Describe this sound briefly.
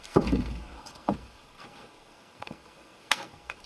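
Wooden knocks and thumps from a rough-sawn pine slab being handled and set down on a plank deck.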